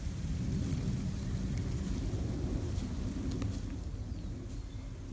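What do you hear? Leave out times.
Rustling and faint pattering of a dense swarm of Formica wood ants crawling over dry leaf litter and pine needles on their nest, under a steady low rumble.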